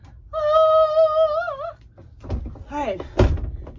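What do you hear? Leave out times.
Plastic clicks and knocks as the inner frame of a Dometic Mini Heki skylight is pushed and worked into place overhead, interrupted by short effortful vocal cries and a held hum.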